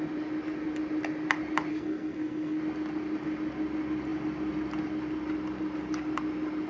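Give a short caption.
A plastic spatula stirring runny glue-and-water slime mixture in a glass bowl, with a few light clicks of the spatula against the glass, over a steady low hum.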